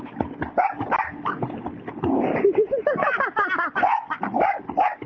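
A dog barking and yipping over and over in quick succession, with a wavering, whining call about two and a half seconds in.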